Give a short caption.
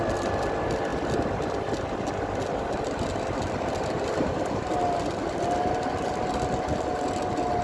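Sanu kite hummer (a bamboo bow with a taut string) strapped to a moving scooter, humming one slightly wavering tone in the wind of travel.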